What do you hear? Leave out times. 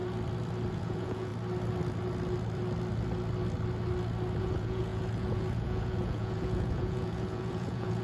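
Vintage tractor engine running steadily while the tractor drives along, heard from on board.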